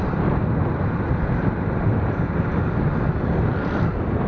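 Motorcycle riding at speed: a steady, loud rumble of engine and wind noise.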